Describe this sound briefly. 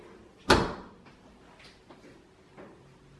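Kitchen cupboard doors and drawers opening and shutting: a few separate sharp knocks.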